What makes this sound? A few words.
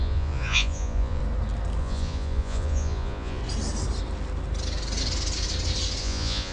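cat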